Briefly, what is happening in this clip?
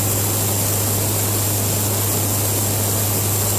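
Steady drone of a KC-130J Hercules tanker's turboprops as heard inside the cabin: a deep, constant propeller hum over engine and airflow hiss. The hum changes slightly in tone several times.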